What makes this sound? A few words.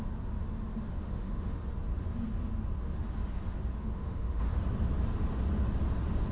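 road noise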